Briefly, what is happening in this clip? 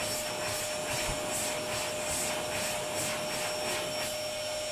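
Airforce electric hand dryer blowing loudly, a rush of air with a steady motor whine, the air noise wavering as hands move in the stream.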